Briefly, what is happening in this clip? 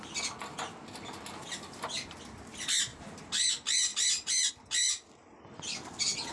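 Caged pineapple green-cheeked conures squawking: short harsh calls, often in quick runs of several at a time, repeated throughout.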